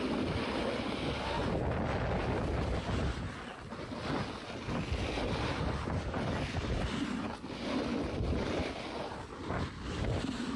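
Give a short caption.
Wind buffeting the microphone.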